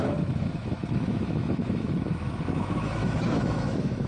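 Four-cylinder diesel engines of a tractor and a JCB backhoe loader running steadily, with two sharper knocks, one at the start and one about three and a half seconds in.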